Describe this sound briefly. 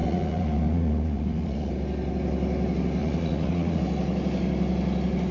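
Two MÁV class M41 (418) diesel-hydraulic locomotives working in tandem at the head of a passenger train.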